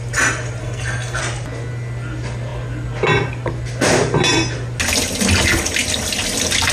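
Water poured from a pitcher into a cast-iron pot, then the pot's heavy lid set on with a few clanks around three and a half to four and a half seconds in, over a steady low hum. Then a tap runs into a stainless steel sink, with water splashing on hands and bowls.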